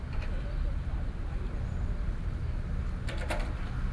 Lotus Pond, Zuoying District - Sound from water-skiing facilities
Sound from water-skiing facilities, Traffic Sound, The weather is very hot